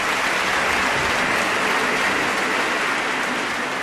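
Audience applauding steadily in a large hall.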